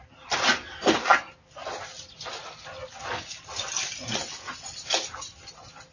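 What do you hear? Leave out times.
A pit bull panting hard close to the microphone, a run of quick breathy strokes.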